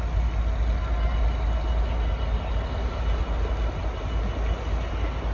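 Distant train running steadily along the West Coast Main Line: an even low rumble with a wash of track noise.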